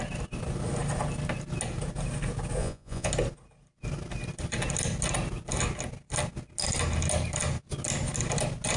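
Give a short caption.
Threaded steel adjustment rod and wing nut under a table-saw outfeed table being turned by hand to set the table's height.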